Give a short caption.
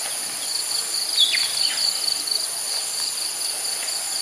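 Insects trilling steadily in the vegetation: a constant high whine with a pulsing, slightly lower trill over it, and brief chirps now and then.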